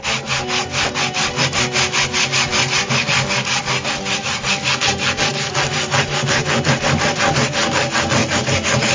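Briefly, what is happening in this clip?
Sandpaper wrapped around a rod rubbing back and forth through the steel eye of an axe head, sanding the inside of the eye in fast, even strokes.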